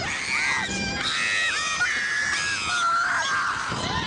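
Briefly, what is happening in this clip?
Several young riders screaming and shrieking together on an amusement ride, with overlapping, wavering high-pitched screams throughout.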